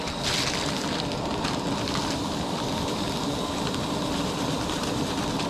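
A steady hiss, with a plastic bag rustling briefly about half a second in and a few small handling ticks after.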